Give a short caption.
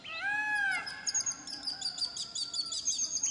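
Indian peafowl calling in series of short, arching calls, several in quick succession and repeated throughout, with smaller birds chirping densely behind for much of it.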